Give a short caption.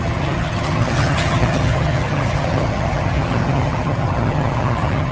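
Jet engines of a taxiing four-engine Boeing 747 at low taxi power: a steady low rumble with an even hiss over it.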